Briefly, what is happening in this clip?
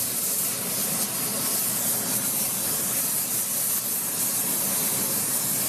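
Gas brazing torch flame hissing steadily while it heats the edge of a steel hammer to braze on a hardfacing alloy cord.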